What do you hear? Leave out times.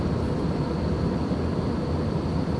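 Steady cabin noise of an Airbus A319-111 with CFM56 engines in flight: the engines' drone and rushing airflow, with a thin steady whine.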